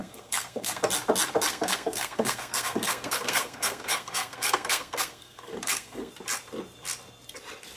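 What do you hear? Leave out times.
Rubber turbo hose on a Volvo being worked back into place in the engine bay: irregular rubbing, scraping and clicking as it is pushed and twisted against the surrounding parts.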